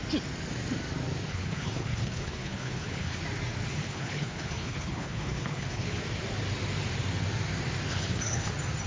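Steady road traffic noise, a continuous low rumble of passing vehicles.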